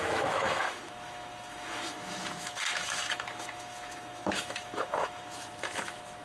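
Hands handling small parts on a workbench: a rustle in about the first second, then a few separate light clicks and taps, over a faint steady hum.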